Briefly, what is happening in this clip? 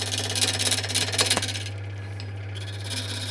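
Belt-driven wood lathe running at about 1000 rpm with a steady motor hum while a turning tool cuts into the spinning, out-of-round walnut wheel blank in four bursts of scraping cuts.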